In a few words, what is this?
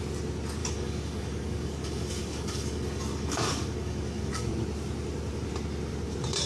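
liquid pouring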